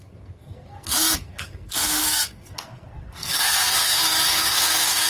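Ryobi cordless drill boring a pilot hole through a wooden furring strip: two short bursts of the trigger, then a steadier run of about two seconds near the end.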